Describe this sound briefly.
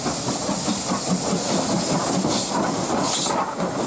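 Steam locomotive approaching and passing close by.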